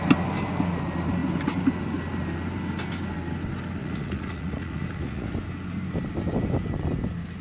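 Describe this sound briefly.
Case IH 5150 Maxxum tractor's six-cylinder turbo diesel engine running steadily under load while pulling an offset disc harrow, with a steady high whine alongside.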